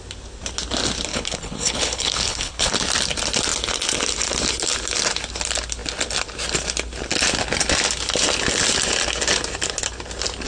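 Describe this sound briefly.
Crinkling and rustling of component packaging being handled, dense and irregular with small sharp crackles.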